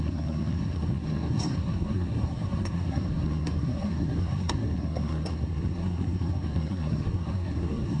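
Twin-turbo LS1 V8 in a Nissan Silvia drift car idling steadily while the car sits stationary, with a few faint clicks.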